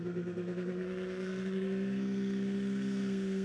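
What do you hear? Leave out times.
Ram 4x4 diesel pickup engine at full throttle, pulling a weight-transfer sled.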